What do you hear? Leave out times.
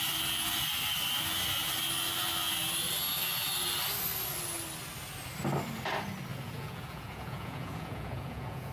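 Electric hand sander running against a wooden door frame with a loud, steady high whine.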